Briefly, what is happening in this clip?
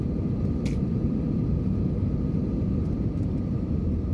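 Jet airliner engines at takeoff power, heard inside the cabin over the wing during the takeoff roll and climb-out.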